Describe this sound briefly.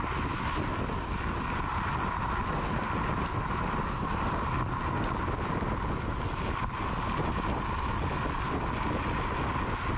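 Electric scooter ridden fast on a dirt trail: wind rushing over the microphone and tyre rumble, with a steady whine.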